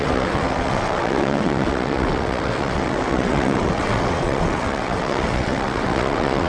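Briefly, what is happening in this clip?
Grade IV whitewater rapids rushing steadily around a kayak, heard through a helmet-mounted GoPro, with uneven low buffeting from water and spray hitting the camera.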